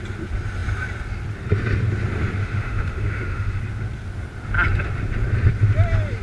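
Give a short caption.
Skis sliding and scraping over packed snow with wind rushing over a helmet-mounted microphone, broken by a few sharp knocks, with faint voices in the background.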